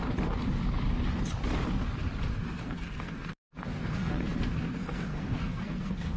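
Specialized Stumpjumper mountain bike riding over dry dirt singletrack: a steady low rumble of tyres and rushing air on the camera microphone, with small rattles and clicks from the bike. The sound cuts out completely for a moment about three and a half seconds in.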